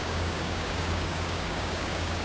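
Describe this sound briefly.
Steady rain falling hard, an even hiss with no let-up.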